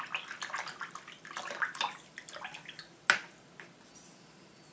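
A paintbrush being swished in water, with a quick run of small splashy clicks and one sharp knock a little over three seconds in; the brush is being rinsed between colours of water-mixable oil paint.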